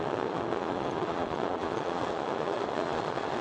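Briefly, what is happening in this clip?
Postojna Cave's tourist mini-train running steadily through the cave, heard from aboard: a continuous rumble and clatter of wheels on rails.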